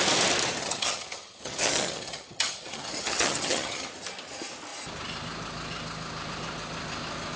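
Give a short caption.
A metal roller shutter rattling loudly as it is rolled up.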